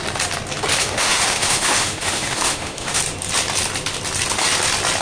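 Metallised foil snack packet crinkling as it is cut open with scissors and handled, a run of short sharp crackles with a louder one near the end.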